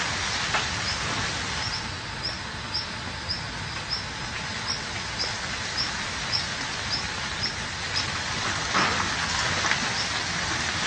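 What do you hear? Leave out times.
A rabbit digging a burrow in loose soil, scratching and scraping earth with faint, scattered scratches over a steady outdoor hiss.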